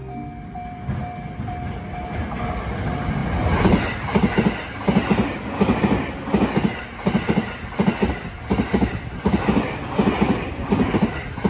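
A JR commuter train passing at speed close by a level crossing. Its rumble builds, then about four seconds in a regular clickety-clack begins as the wheels go over the rail joints, and it keeps on until the train has gone by.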